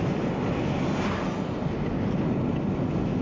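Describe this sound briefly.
Car driving, heard from inside the cabin.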